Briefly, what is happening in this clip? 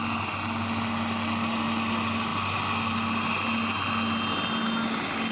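Large-scale electric RC Bell 47 helicopter flying low and coming in to a hover: a steady high whine from the electric drive sits over the rotor noise, growing louder as it approaches.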